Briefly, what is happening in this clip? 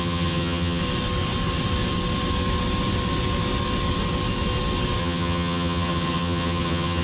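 Helicopter engine and rotor running steadily: a loud, constant noise with several steady whining tones over it.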